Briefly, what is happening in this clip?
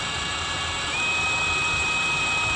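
Cordless drill spinning a twist bit as it bores into the traffic-light housing.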